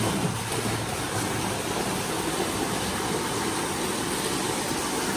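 Water gushing steadily into a pool from an artificial rock cascade, churning the surface, heard as an even rushing hiss.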